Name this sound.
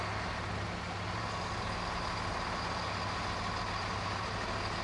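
diesel train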